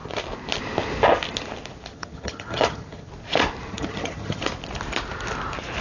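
Packing tape being peeled off a foam-wrapped rolled print, with the foam wrap crinkling: faint crackles and a few short rips, the sharpest about three and a half seconds in.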